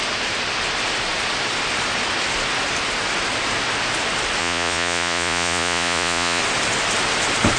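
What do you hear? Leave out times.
Steady rain falling on a wet gravel driveway ahead of Hurricane Irene, growing slightly heavier. A few brief knocks stand out.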